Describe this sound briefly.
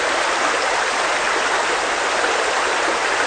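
Creek flowing: a steady, even rush of water with no single splashes or other sounds standing out.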